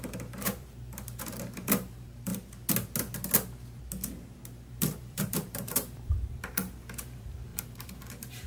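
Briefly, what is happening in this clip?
Small neodymium magnetic balls clicking as they snap onto a model built from them: irregular, sharp clicks and clacks.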